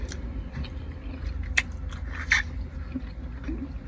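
Close-up chewing and mouth sounds of a person eating shredded beef stew, with scattered small clicks, a sharp click a little under two seconds in and a short noisy burst soon after, over a low steady hum.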